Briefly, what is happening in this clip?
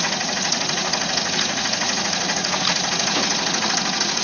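Small homemade live-steam engine running fast on about 9 pounds of boiler pressure, its exhaust hissing in a rapid, even beat with a light mechanical clatter.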